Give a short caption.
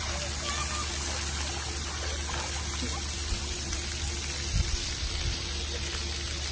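Steady spray and splashing of splash-pad water jets and fountains.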